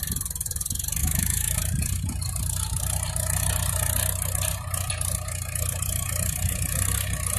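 Mahindra tractor's diesel engine running steadily under load as it pulls a trolley heavily loaded with soil, a continuous low engine drone that grows slightly stronger about half a second in.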